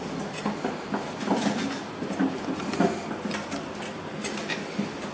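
Hotel luggage cart rolling along, with a steady rumble and scattered rattles and knocks.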